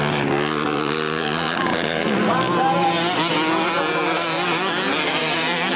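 Motocross motorcycle engines on a dirt track, several running at once, their pitch rising and falling as the riders work the throttle through the jumps.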